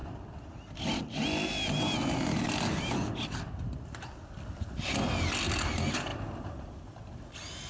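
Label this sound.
power drill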